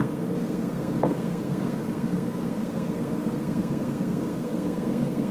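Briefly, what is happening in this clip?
Steady background hum carrying several steady tones.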